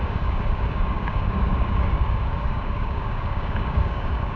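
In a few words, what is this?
motorcycle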